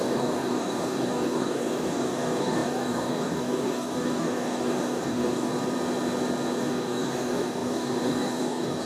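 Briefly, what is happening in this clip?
Steady cabin noise inside an Airbus A321-231 in flight: the even drone of its IAE V2500 jet engines and rushing air, with a few constant hums running through it.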